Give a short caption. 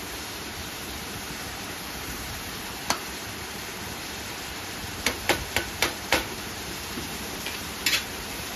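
Masala sizzling in a non-stick kadhai as a steel spoon stirs it, the spoon giving irregular sharp clinks against the pan.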